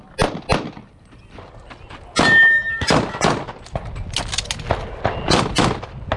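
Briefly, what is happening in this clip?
Pistol fire on a practical-shooting stage.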